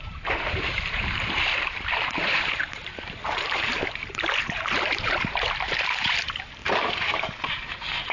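Shallow water sloshing and splashing around hands and a plastic bottle, in uneven swells with scattered sharp knocks; the loudest knock comes about six and a half seconds in.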